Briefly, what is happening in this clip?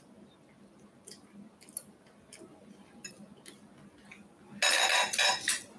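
A metal fork clicking and scraping against a glass plate while someone eats, in scattered light taps.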